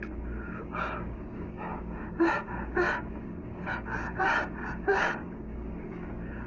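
A man gasping in a quick series of sharp breaths through his mouth, about seven of them over four seconds, in reaction to the burn of spicy Samyang Buldak noodles.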